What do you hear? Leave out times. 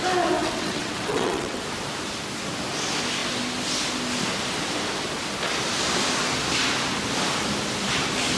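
Steady hiss of room tone in a quiet church.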